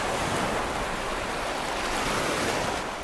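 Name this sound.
water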